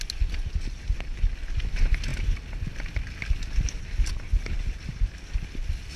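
Mountain bike riding fast down a dirt forest trail, heard from a camera on the rider: wind buffeting the microphone in low gusts, tyres running on the dirt, and the bike rattling over bumps with many small sharp clacks.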